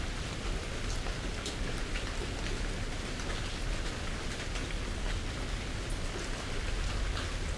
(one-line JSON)
{"title": "Thunder over Chuncheon Lake (early August) 춘천호수 천둥(8월 시작때에)", "date": "2020-08-07 22:30:00", "description": "Thunder over Chuncheon Lake (early August)_춘천호수 천둥(8월 시작때에)...recorded at the beginning of the monsoon season...this year there were continuous rains and daily thunder storms throughout August and into September...this was recorded late at night in a 8-sided pagoda on the edge of Chuncheon lake...the sounds reverberate off the surrounding hills and travel clearly over the lake...", "latitude": "37.87", "longitude": "127.69", "altitude": "91", "timezone": "Asia/Seoul"}